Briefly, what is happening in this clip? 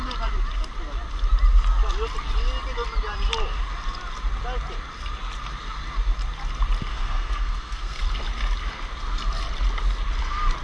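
Steady low wind rumble on the microphone over water lapping at a stand-up paddleboard, with faint, indistinct voices in the background.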